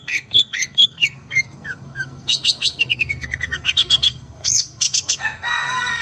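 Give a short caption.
Long-tailed shrike (cendet), Madura type, singing in long runs of rapid, high chattering and whistled notes and quick sweeps.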